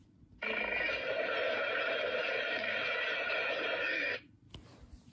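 A sound clip played through a tablet's speaker: a dense, steady sound starting about half a second in, lasting about four seconds and cutting off abruptly.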